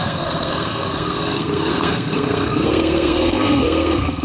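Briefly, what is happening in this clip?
Dirt bike engine running steadily at a low idle.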